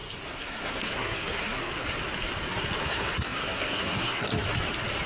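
Floodwater rushing in a steady wash, with scattered small splashes and ticks.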